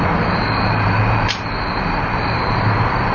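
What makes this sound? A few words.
background noise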